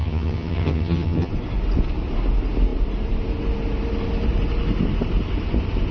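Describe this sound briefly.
Steady engine and road noise heard inside the cab of a vehicle driving on a highway, a deep rumble throughout.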